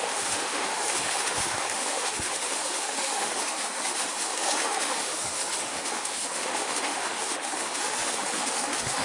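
Steady rain falling: a dense, even hiss of drops with many separate drop ticks.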